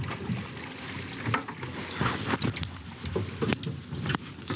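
Water splashing and sloshing at a boat's side as a hooked salmon thrashes at the surface beside the landing net, with irregular knocks and splashes.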